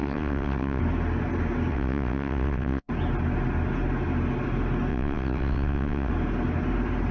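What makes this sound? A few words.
ambient noise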